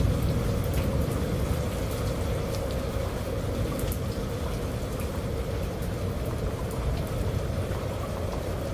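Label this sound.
rain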